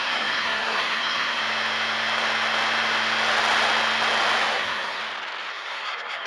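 Airflow rushing past the onboard camera of an FPV plane in flight: a steady windy hiss with a low steady hum under it. The hum cuts off about five and a half seconds in, and the hiss drops a little.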